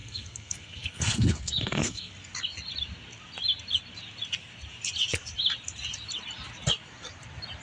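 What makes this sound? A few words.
bird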